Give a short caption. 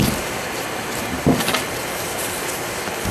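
Scattered short light clicks and knocks, several in quick pairs, from trading cards and a rigid plastic card holder being handled and set down on a tabletop, over a faint steady hiss.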